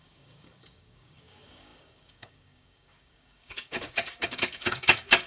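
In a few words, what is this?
bearing installation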